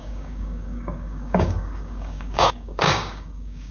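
Plastic food container with a snap-on lid being handled: a soft knock about one and a half seconds in, then two sharp clicks a little under half a second apart.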